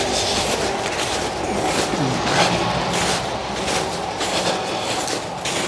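Footsteps crunching through snow at a walking pace, about two a second, over a steady rushing noise.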